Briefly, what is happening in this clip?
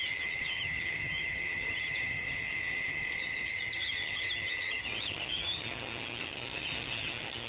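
A dense chorus of high chirping animal calls that keeps going throughout.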